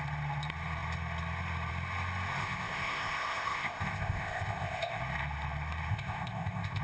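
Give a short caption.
Onboard sound of a pro stock dirt-track race car's engine at racing speed, loud and steady.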